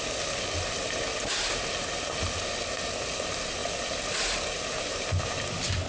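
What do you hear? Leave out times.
Eggs frying in a pan with a steady sizzle.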